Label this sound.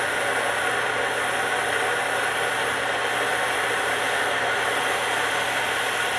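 gas torch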